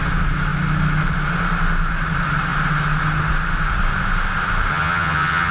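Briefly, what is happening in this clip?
VW Golf GTI Mk2 8V's 1.8-litre four-cylinder engine running under way, its low drone shifting up and down in pitch several times with throttle and gear changes, under a steady rush of wind and road noise.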